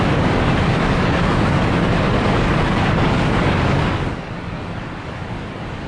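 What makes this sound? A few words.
rushing noise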